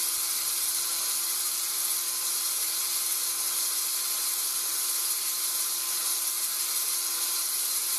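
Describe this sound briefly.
Electric drill running steadily at slow speed, spinning a spring-loaded stone cylinder hone inside a bore of a 308 V8 block.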